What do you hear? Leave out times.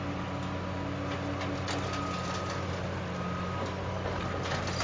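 Caterpillar hydraulic excavator's diesel engine running steadily while its demolition attachment tears into a brick building, with bricks and rubble knocking and crashing down.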